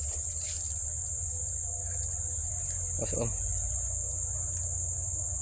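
Steady high-pitched drone of forest insects, unbroken throughout, over a low rumble on the microphone.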